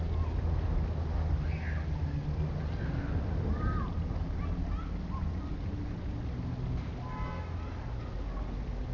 Marietta Square, S Park Square NE, Marietta, GA, USA - Center Of Marietta Square
A recording done at a small park in the middle of Marietta Square. People were out and about due to the sunshine and unseasonably warm weather, and a group of people were in the center of the park for some kind of gathering. There's a fountain at the very center of the park, and the entire area is surrounded by roads. There's also a children's play area to the right of the recorder. Multiple people walked by and inspected my recording rig, but thankfully nobody disturbed it or asked me what it was while it was on. Recorded with a Tascam dr-100mkiii and a windmuff.